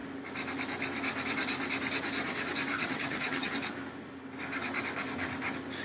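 Marker scratching on paper in quick back-and-forth strokes as a shape is colored in, pausing briefly about four seconds in.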